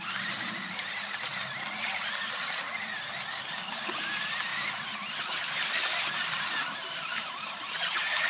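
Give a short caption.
Hot Wheels Terrain Twister RC toy's electric drive motors and gearboxes whining as its screw-shaped auger wheels churn through shallow water.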